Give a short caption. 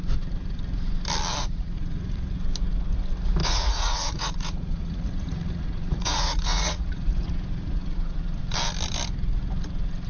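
Big-game lever-drag reel (Shimano Tiagra 30W) on a stand-up rod sounding in about a dozen short, sharp bursts as line is worked during the fight with a bluefin tuna, over a steady low rumble.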